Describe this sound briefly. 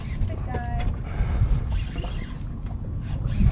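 Wind buffeting the microphone on a small open boat, a steady low rumble throughout, with a few brief sharp ticks.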